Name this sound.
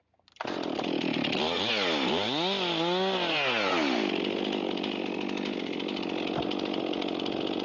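chainsaw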